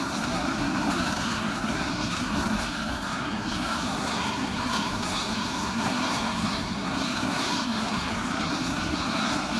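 Twin GE H80 turboprop engines of a LET L410NG running steadily as the aircraft taxis past, its propellers turning. The sound is a loud, even engine and propeller noise.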